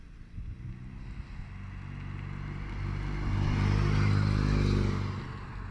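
2013 Hyundai Veloster Turbo's 1.6-litre turbocharged four-cylinder, breathing through a Solo V-Mach 2N1 cat-back exhaust with the resonator in place, heard as the car drives past. The exhaust note grows louder as it approaches, is loudest about four seconds in, then fades as it pulls away.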